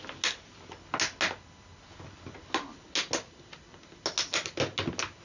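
Clear plastic water bottle batted and knocked about on carpet by a cat, giving sharp, irregular plasticky clicks and knocks, with a quick run of them in the last second and a half.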